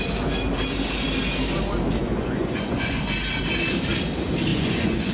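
Diesel freight train passing close by: the trailing locomotives' engines running while steel wheels clatter over the rails, with intermittent high-pitched wheel squeal. The first covered hopper cars come through near the end.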